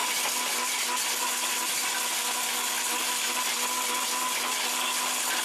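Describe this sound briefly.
Electric steel-bush blender running at full speed, grinding hard whole turmeric in its large jar. A steady motor whine sounds over the gritty noise of the pieces being broken down toward powder.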